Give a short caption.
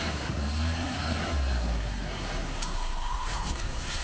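UAZ off-roader's engine revving up and down again and again while stuck in deep mud, its big tractor-tread tyres spinning and churning through mud and water.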